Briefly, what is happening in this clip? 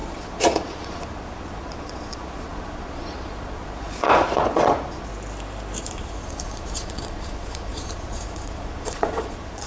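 A few sharp clicks and knocks of small parts being handled.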